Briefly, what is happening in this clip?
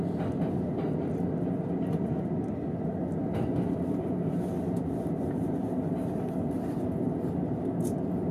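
Running noise of a JR East E231 series train heard from inside a passenger car: a steady rail rumble with scattered clicks.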